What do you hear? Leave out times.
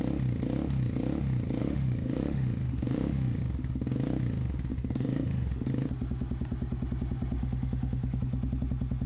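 Kawasaki KSR110's small single-cylinder four-stroke engine running through a newly fitted Nojima FASARM M titanium aftermarket muffler. For most of the time it swells and falls in short repeated throttle blips.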